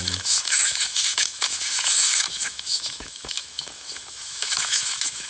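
Small cardboard box handled and picked up off carpet: scraping, rustling and clicking, the sharpest click about half a second in, over a heavy steady hiss. A short bit of voice opens it.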